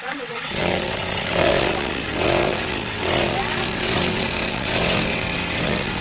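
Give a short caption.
Voices.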